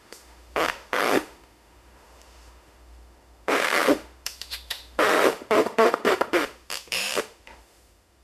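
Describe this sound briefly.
Fake fart noises: a series of loud, sputtering bursts, some single and some in quick runs of several short ones.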